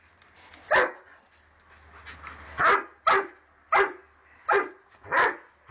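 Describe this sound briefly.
A dog barking at the spray from a garden hose: about thirty short, sharp barks in irregular runs with short pauses. The dog is worked up at the hose as it plays.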